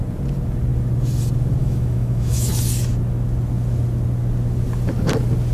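A steady low hum of a quiet office at night, with two soft rustles of movement near the middle and a single sharp click about five seconds in.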